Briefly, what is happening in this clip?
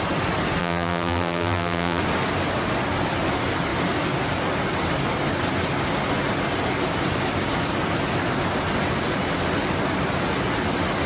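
Steady loud rush of the air-blowing fans over a french fries mesh-belt conveyor, with a faint low machinery hum under it.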